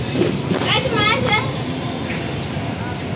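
A couple of knocks from the phone being handled, then a small child's high-pitched voice in a quick run of short squeals, about half a second in.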